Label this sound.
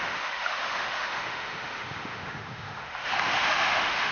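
waves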